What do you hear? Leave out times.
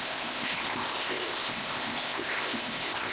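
Steady rain falling on wet paved tiles and potted plants, an even, unbroken patter.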